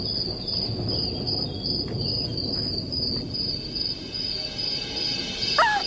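Crickets chirping in a steady, pulsing high trill over a low background rumble. About five and a half seconds in, a wavering high-pitched gliding sound begins.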